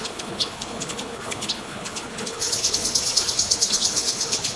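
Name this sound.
insect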